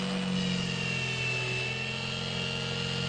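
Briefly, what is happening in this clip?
Skil variable-speed corded jigsaw cutting through a sheet of HDPE plastic, its motor running steadily at a constant pitch under load.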